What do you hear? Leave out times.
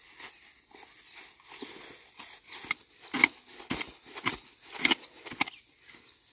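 A hand hoe chopping and scraping into dry soil and dead grass, in three runs of quick strokes with short pauses between.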